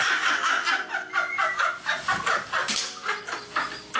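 A man and a woman laughing hard together in quick, breathy bursts, a few a second, fading a little toward the end.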